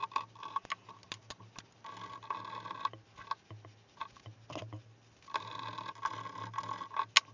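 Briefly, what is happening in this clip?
Light, irregular clicks and taps of a screwdriver and small metal parts as the steel scope-ring cap screws are worked loose.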